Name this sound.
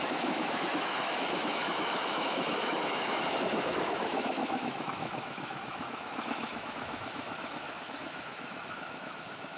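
train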